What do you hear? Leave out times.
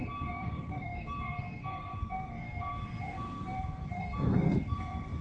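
Level-crossing warning bell clanging in a steady, even repetition over heavy wind buffeting on the microphone, while a Tobu 250 series Ryōmō limited express electric train runs slowly into the station below.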